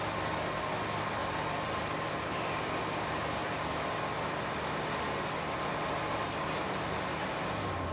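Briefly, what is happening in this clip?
Wood-Mizer band sawmill running.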